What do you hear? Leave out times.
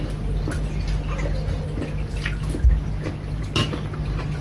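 A spoon clinking against a bowl during eating: scattered sharp clinks.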